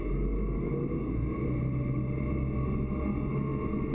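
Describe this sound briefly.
Massey Ferguson 1758 garden tractor's engine running steadily as the tractor pushes snow with its front plow blade, heard from inside the tractor's cab.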